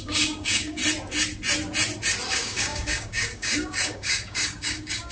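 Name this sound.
safety razor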